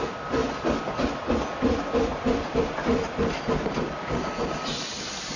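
Steam locomotive working, its exhaust chuffing in quick regular beats, about four a second, as it moves its train of coaches. Near the end a loud rush of hissing steam takes over.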